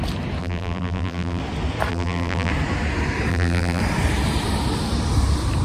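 Steady low outdoor rumble, with a passing vehicle whose noise swells about halfway through and eases off near the end.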